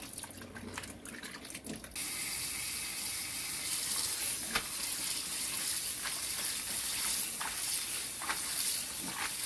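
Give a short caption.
Running tap water splashing into a stainless steel sink as cutleaf coneflower greens are rinsed in a bowl of water and lifted out by hand.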